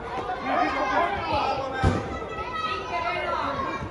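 Children's and adults' voices chattering and calling across a large indoor sports hall, with one sharp thump of a football being kicked about two seconds in.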